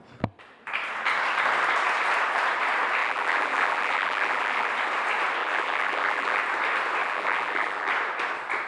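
A couple of small knocks, then an audience applauding for about eight seconds, dying away near the end.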